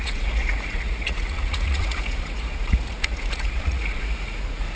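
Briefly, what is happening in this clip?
Kayak paddle strokes splashing irregularly and choppy water slapping against the hull, over a steady low rumble of wind on the microphone.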